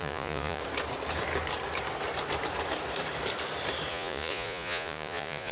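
LGB G-scale model train with passenger coaches running over its brass track: irregular clicking of the wheels over rail joints and points, over a low rolling rumble.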